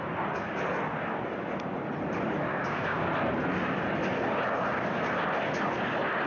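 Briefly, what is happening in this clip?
Military fighter jet flying past.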